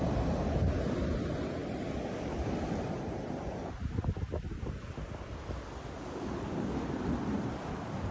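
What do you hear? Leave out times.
Ocean surf breaking and washing up a sandy beach.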